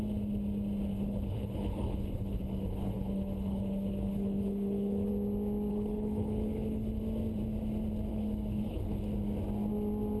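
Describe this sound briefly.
Honda S2000's four-cylinder engine through a Mugen exhaust under hard load on track, heard from inside the cabin over road and wind noise.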